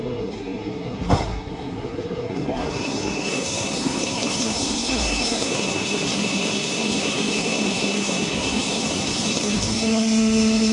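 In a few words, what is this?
hopper loader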